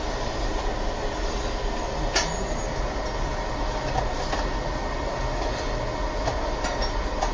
vacuuming the ferrys smoking salon
On the ferry Rødby - Puttgarden there is a smoking salon on board, with easy chairs to stretch out and look at the blue horizon, puffing blue clouds into your neighbours face, deodorized and fitted with puff-and-horizon blue carpeting. this is what this recording is about.
Schleswig-Holstein, Deutschland